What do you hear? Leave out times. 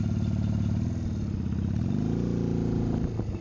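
1985 Honda Rebel 250's parallel-twin engine pulling away from a stop and riding at low speed.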